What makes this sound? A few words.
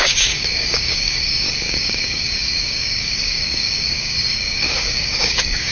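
insects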